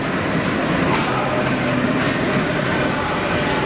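WDM-class diesel locomotive hauling a passenger train past along a station platform: the diesel engine running steadily under the noise of wheels on rails.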